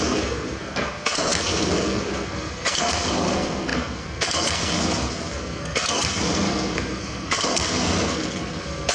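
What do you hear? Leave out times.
Diesel pile hammer driving a pile.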